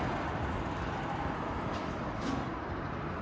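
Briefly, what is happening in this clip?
Vending machine's robotic lift moving a boxed meal to the outlet.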